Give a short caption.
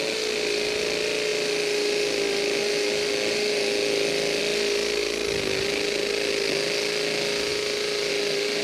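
Makita compact cordless hammer drill running in hammer mode on speed 2, its masonry bit boring steadily into a concrete block. The tone holds even, sagging slightly in pitch a few times as the bit bites.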